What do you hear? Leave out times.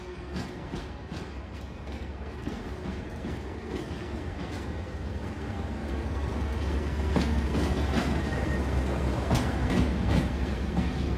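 Colas Rail Class 37 diesel locomotives passing with a test train: the English Electric V12 engine's low rumble builds as the leading loco draws near and passes.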